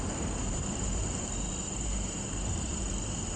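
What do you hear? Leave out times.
Steady insect chorus, a continuous high-pitched trill that does not change, over a low rumble.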